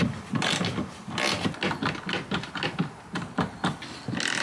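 Hand screwdriver driving screws to fasten a felt-covered plywood shelf, giving a run of short, uneven clicking strokes, a few a second, like a ratchet.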